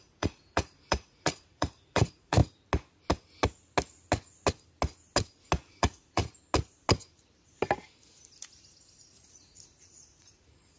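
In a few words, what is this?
wood chopping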